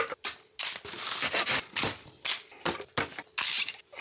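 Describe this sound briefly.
Dead, partly rotten branches cracking and snapping as they are broken up by hand for firewood: a steady run of sharp, irregular cracks and splintering snaps.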